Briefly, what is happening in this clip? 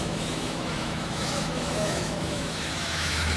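Narrow-gauge steam locomotive 898.01 moving at low speed, its exhaust chuffing in a steady rhythm with hissing steam from the open cylinder drain cocks.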